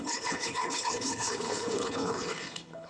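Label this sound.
spatula stirring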